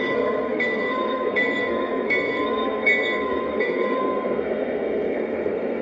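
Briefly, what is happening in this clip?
Lionel Legacy NW2 diesel switcher's onboard sound system.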